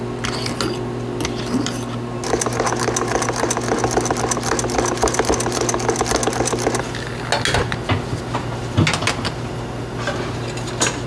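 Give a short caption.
Metal whisk beating egg tart filling in a metal saucepan.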